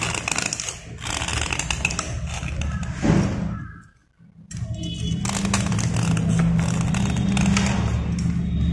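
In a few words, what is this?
knife scraping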